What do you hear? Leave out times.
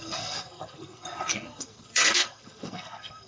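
Metal cookware being handled.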